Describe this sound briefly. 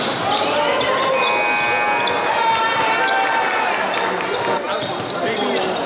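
Basketball dribbled on a hardwood gym floor during play.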